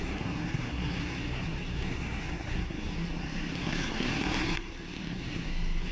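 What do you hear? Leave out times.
Yamaha YFZ450R sport quad's single-cylinder four-stroke engine running at a steady pitch while cruising, with wind rush on the helmet microphone.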